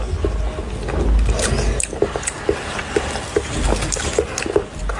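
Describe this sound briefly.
Close-up chewing and mouth sounds of a soft cream-filled crepe being eaten: many small wet clicks.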